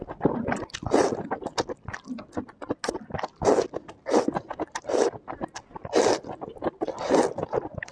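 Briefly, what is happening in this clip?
Close-miked slurping of noodles and chewing: loud, wet sucks and mouth sounds in an irregular run.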